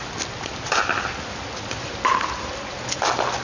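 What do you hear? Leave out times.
Pickleball rally.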